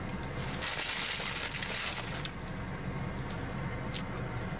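Eating sounds of a mouthful of chow mein being chewed, with a rushing hiss lasting about two seconds soon after the start, over a steady low hum.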